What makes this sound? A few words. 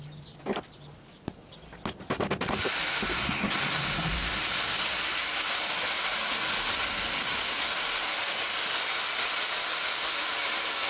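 hiss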